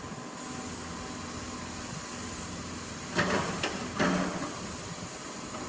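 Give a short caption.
Excavator diesel engine running steadily while a Doosan DX225LCA's steel bucket digs into blasted rock, with rocks knocking and scraping against the bucket.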